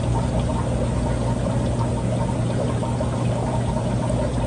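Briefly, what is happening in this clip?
Aquarium filter running: steady pouring, trickling water with a low, even pump hum underneath.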